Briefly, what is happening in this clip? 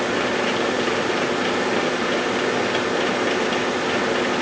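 GE Dual Wave microwave oven running mid-cycle, a steady hum with a few fixed tones that does not change.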